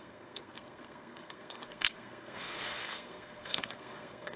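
Small metal hardware clicking and tapping while nuts and bolts are handled and fitted to a circuit board, with one sharp click about one and a half seconds in and a short rustle just after.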